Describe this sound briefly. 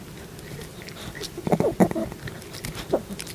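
A small dog chewing and crunching a duck neck bone treat up close, with wet mouth clicks between irregular bouts of crunching.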